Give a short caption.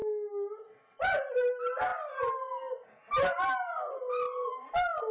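Dogs howling at a tornado siren.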